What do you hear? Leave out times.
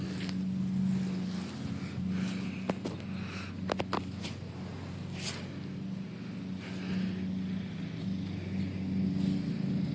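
Gasoline lawn mower engine running steadily.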